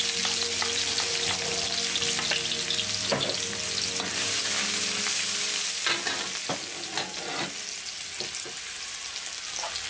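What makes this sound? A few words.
frying food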